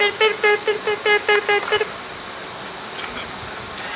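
A human voice rapidly repeating one short syllable, about five times a second for the first two seconds, then stopping. It is an onomatopoeic imitation of a bird or insect call, played from a portable speaker.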